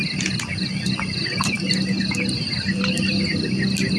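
Wood campfire crackling, with a few sharp pops, over a steady, pulsing chorus of insects and a steady low hum underneath.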